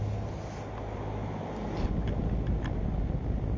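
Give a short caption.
Large commercial heat pump outdoor units running in heat mode.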